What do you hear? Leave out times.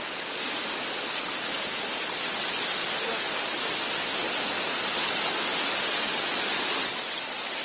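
Rushing whitewater of a mountain river rapid: a steady, even rush of water, broken by a few momentary dropouts where the recording cuts.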